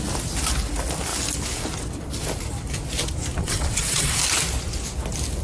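Irregular crackles and rustles of dry branches and brush being handled or trodden on, with a few sharper snaps.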